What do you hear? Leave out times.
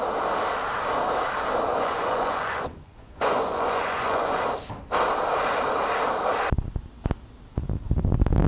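Airbrush spraying paint.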